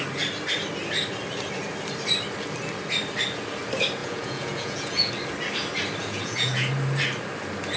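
Small birds chirping in short, high chirps, two or three a second, off and on.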